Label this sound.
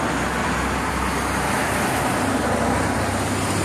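traffic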